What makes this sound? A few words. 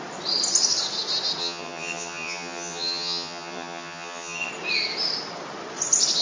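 birds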